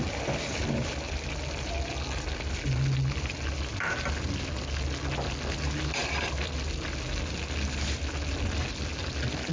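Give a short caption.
Gizzards and chicken livers cooking in a metal pan as chopped leeks and capsicum go in on top and are stirred with a metal spoon, over a steady low hum.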